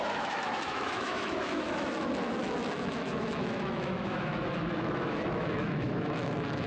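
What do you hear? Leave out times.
Dassault Rafale C jet fighter's twin Snecma M88 turbofans running at display power in a continuous loud roar with a sweeping, phasing whoosh as the jet passes and turns.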